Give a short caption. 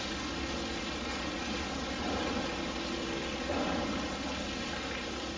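Steady background noise: an even hiss with a low hum underneath and no distinct events.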